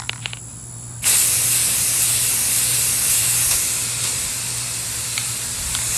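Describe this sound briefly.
Aerosol spray can of Rust-Oleum 2X flat white primer spraying in two long hissing passes. In the gaps before each pass.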